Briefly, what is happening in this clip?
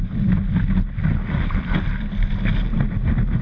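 Wind buffeting the microphone of a body-mounted camera and water spraying off a wakeboard riding over the water.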